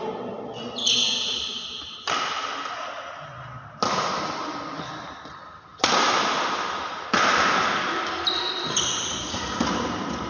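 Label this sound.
badminton racket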